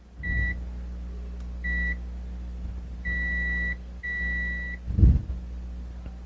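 Multimeter continuity buzzer beeping four times at one high pitch as the probes touch a video card's pins and traces: two short beeps, then two longer ones. Each beep shows that the line tested is connected. A soft knock about four and a half seconds in.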